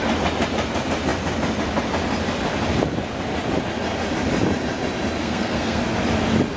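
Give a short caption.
Freight cars of a manifest train rolling past at trackside: a steady rumble of steel wheels on the rails, with occasional clacks of wheels over the track.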